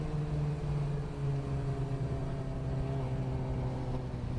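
Suzuki GSX-R sportbike's inline-four engine running at light throttle in traffic. Its pitch drops a little about a second in, then drifts slowly lower as the bike eases off, over a low rumble of wind and road.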